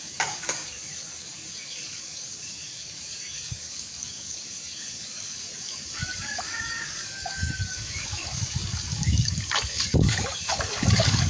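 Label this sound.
water splashing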